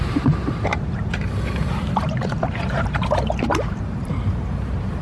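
Water sloshing and splashing in a plastic basin as an eel moves in it: a run of short, sharp splashes and knocks from about a half to three and a half seconds in, the loudest near the end of the run. Under it is a steady low background noise.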